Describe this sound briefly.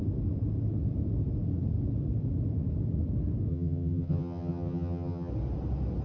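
Jet airliner cabin noise in flight: a steady, loud low roar of engines and rushing air.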